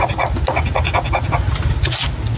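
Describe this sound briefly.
Scratch-off lottery ticket being scraped with a flat hand-held scraper.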